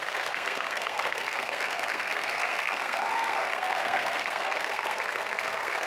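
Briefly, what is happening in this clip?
Large crowd applauding steadily, a dense mass of clapping, with a few drawn-out cheering calls held above it.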